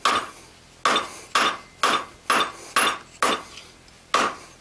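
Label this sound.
hammer on anvil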